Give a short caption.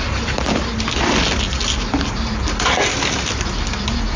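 A cat scrabbling and clambering about a clothes drying rack and shelf: scattered light taps, scratches and rustles.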